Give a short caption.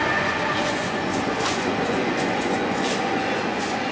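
Steady rushing noise with a few faint clicks, like a train running past.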